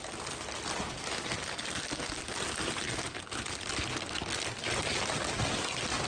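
Large clear plastic bag crinkling as it is handled and pulled open: a dense, uneven crackle.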